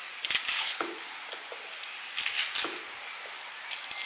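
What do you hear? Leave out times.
Dry, papery onion skins crackling and rustling as onions are handled and peeled with a knife, with irregular crisp crackles and an occasional knock.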